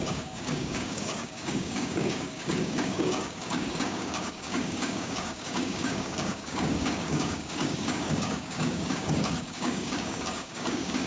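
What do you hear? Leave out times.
Paper cup forming machine running its test at 60 cups a minute: a continuous rhythmic mechanical clatter of many quick knocks, repeating in a steady cycle.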